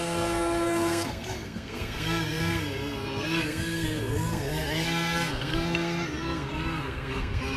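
RC swamp boat's electric motor and air propeller whining, held at a steady pitch for about two seconds, then dipping and rising and falling over and over as the throttle is worked.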